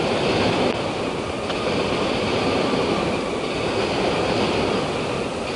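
Freight train cars rolling across a rail bridge, heard across open water as a steady rumble mixed with wind and lapping water. A single sharp click about half a second in, and a fainter one shortly after.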